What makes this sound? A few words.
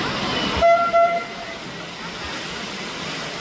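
horn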